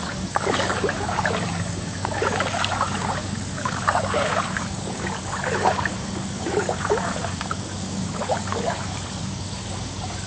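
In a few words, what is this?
creek water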